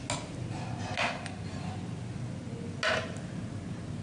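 A steel spoon clicking three times against a ceramic dish while spreading yogurt over fried eggplant slices; the second click is the loudest.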